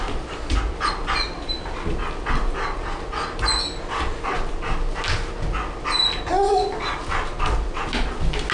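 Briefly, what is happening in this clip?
A German Shepherd Dog moving about and stepping onto books during clicker training: a string of sharp clicks from a training clicker marking her moves, with panting and a few brief whines.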